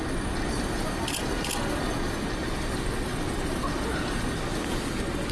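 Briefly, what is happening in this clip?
Steady city street noise with a low traffic rumble.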